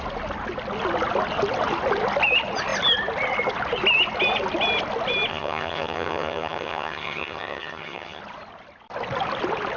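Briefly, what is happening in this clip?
Steady rush of a river flowing over shallows.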